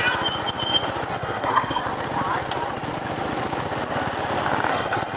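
Small motorbike engine running steadily at low speed, a fast even putter heard from the rider's seat.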